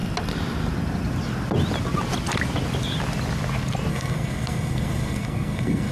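A few knocks and clicks of handling in a small fishing boat, one sharp knock about one and a half seconds in, over a steady low hum.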